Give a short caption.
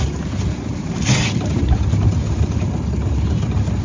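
Boat motor running with a steady low rumble while a hooked fish is played on a baitcasting rod and reel. A few short hissing scrapes cut in.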